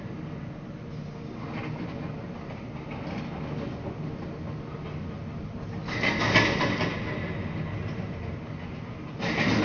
Gesundbrunnen, Berlin, Germany - bagger, digger
ein bagger beim planieren auf einer baustelle, an excavator levelling ground on a construction site